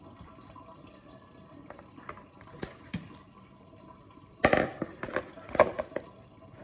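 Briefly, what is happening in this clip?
A large kitchen knife chopping raw chicken on a wooden cutting board.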